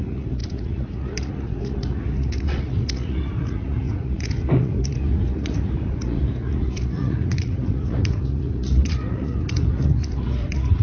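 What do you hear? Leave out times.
Fingertips picking at dry melon seeds laid on skin: faint, irregular clicks and taps of the seed shells over a low, steady handling rumble.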